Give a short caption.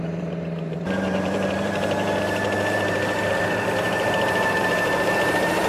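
Tracked armoured vehicle driving over dirt.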